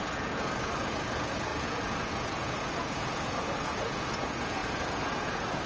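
Steady, constant engine-like hum and rush of background machinery, with faint voices underneath.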